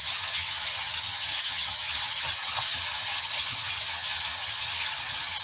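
Diced peppers, corn and zucchini sizzling steadily in hot oil in a nonstick wok as they are stirred with a silicone spatula.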